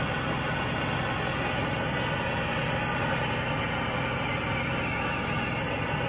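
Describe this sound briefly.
Cobra 29 LX CB radio receiving on channel 19 with the squelch open: a steady rush of static and hash.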